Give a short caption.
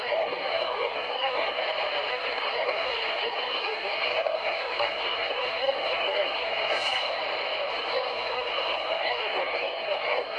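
CRE 8900 CB radio receiving on channel 22: steady static with garbled, unintelligible voices and brief whistling tones mixed through it, typical of weak distant (DX) signals on the channel.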